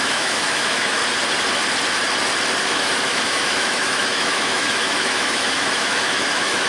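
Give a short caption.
John Deere 5320 tractor's diesel engine and its PTO-driven John Deere 270 disc mower running while mowing grass hay: a loud, steady mechanical noise that does not change.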